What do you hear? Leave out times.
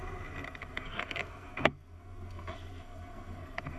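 Small motorcycle engine running at low speed while the bike rolls slowly, a steady low hum broken by a few sharp clicks.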